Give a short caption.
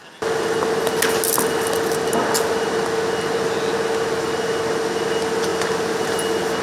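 A cricket bat striking a ball.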